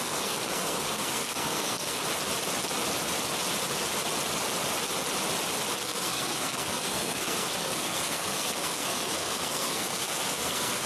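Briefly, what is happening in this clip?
Steady rain: an even hiss of falling rain with scattered faint drop ticks.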